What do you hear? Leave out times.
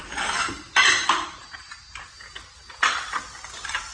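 Ceramic quarry tiles clinking and clacking against each other as they are lifted out of a cardboard box.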